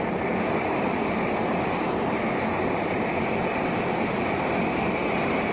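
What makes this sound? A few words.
torch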